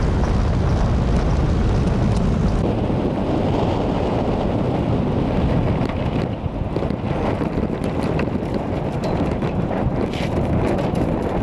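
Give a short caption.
Onboard sound of a pulse jet ice sled running over lake ice.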